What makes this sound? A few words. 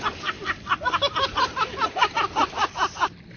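voices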